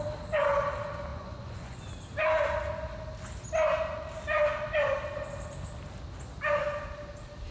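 Rabbit-hunting beagle baying in the brush, a string of drawn-out bays about every one to two seconds, as it trails a rabbit.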